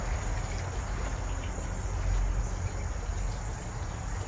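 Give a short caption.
A steady chorus of insects chirping in the background, as a high, unbroken shrill, over a continuous low rumble.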